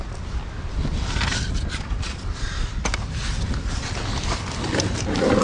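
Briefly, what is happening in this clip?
Wind buffeting a body-worn microphone, with scrapes and knocks of hands, shoes and a padded rod bag against rock as a person climbs down a narrow crevice.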